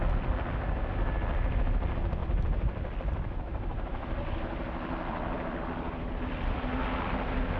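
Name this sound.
helicopter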